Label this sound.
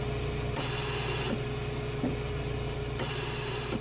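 machine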